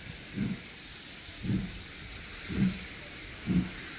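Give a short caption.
LMS Stanier Mogul 2-6-0 No. 13268 working a train.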